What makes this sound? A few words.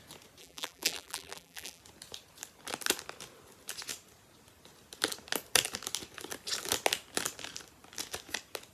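foil wrapper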